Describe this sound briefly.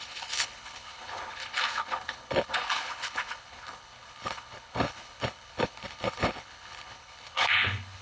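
Pool cue striking the cue ball, which at once clacks into the object ball.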